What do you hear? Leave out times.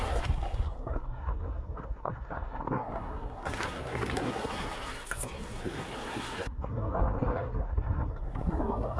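Water sloshing and splashing with wind noise, as from paddling a stand-up paddleboard on open water.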